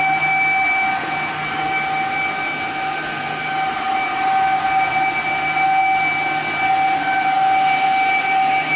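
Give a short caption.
Cooling fans of a 1000-watt FM broadcast power amplifier running: a steady whine of several held tones over a hiss of moving air.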